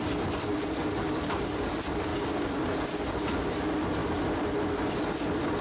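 Rock crusher running while granite is fed in: a steady loud machine drone with frequent sharp cracks and knocks of stone breaking.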